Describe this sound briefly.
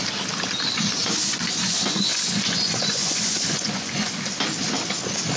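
Texel ewe and newborn twin lambs moving about, with faint rustling and soft low grunting sounds.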